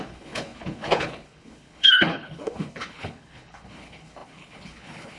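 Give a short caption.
Rummaging in a suitcase: irregular rustles, scrapes and soft knocks as fabric packing cubes are pulled out.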